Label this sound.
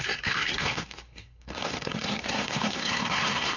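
plastic bricks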